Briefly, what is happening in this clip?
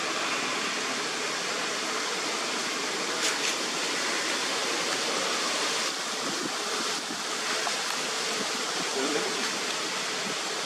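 Steady outdoor background hiss with faint distant human voices.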